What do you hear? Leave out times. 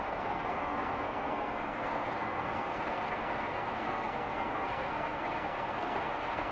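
Diesel locomotive engine running steadily as it moves slowly through the station with a train of coaches.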